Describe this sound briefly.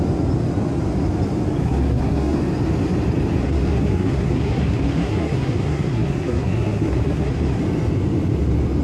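Steady roar of breaking surf with wind buffeting the microphone, and over it the faint, wavering whine of a DJI Phantom quadcopter's propellers as it flies out to sea.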